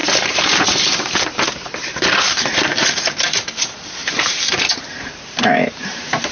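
A folded paper instruction pamphlet being handled and folded back up: irregular paper rustling and crinkling, then a quick run of fine clicks near the end.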